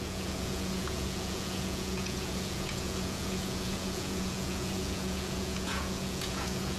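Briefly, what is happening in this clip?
Steady low mechanical hum and rush of stall kitchen machinery, with a few faint clicks of a knife scraping meat paste into bitter gourd rings.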